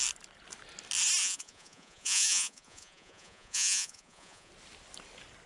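A fly reel's click ratchet buzzing in four short pulls about a second apart as line is drawn off it by hand, over the steady wash of the river.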